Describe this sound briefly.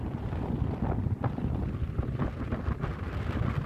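Wind buffeting a phone microphone, crackling in gusts.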